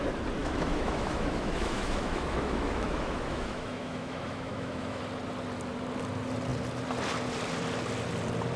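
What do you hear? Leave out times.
Outboard-powered small boats running fast through choppy inlet water, engine noise mixed with waves, spray and wind buffeting the microphone.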